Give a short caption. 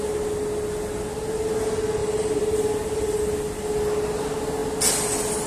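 Steady machinery noise inside a steel rebar mill.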